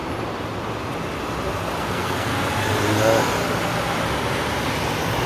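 City road traffic: motor vehicles running and idling around an intersection, a steady noisy rumble with a low engine hum that grows a little louder partway through.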